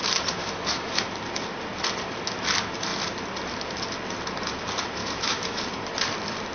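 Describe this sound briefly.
5x5 Rubik's cube being turned rapidly by hand.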